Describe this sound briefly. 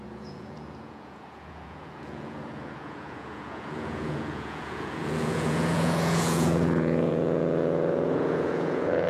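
2013 Aston Martin Vanquish's V12 engine running at low revs as the car rolls closer, growing steadily louder.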